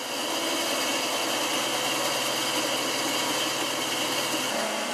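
Ryobi benchtop bandsaw running free with no wood in the blade, a steady motor hum with a thin whine. It runs smoothly on its lower wheel, whose tire has been rebuilt from electrical tape.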